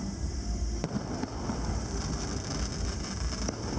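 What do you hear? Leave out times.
Fireworks finale: a continuous barrage of shell bursts, sharp bangs and crackling.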